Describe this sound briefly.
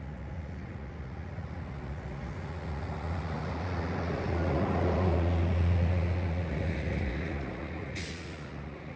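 Royal Enfield Meteor 350's single-cylinder engine running steadily while riding, with road and wind noise.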